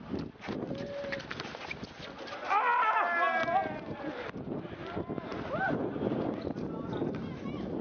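Players shouting to each other during a pickup basketball game on an outdoor concrete court, with running footsteps and short knocks on the concrete. The shouts are loudest about two and a half seconds in.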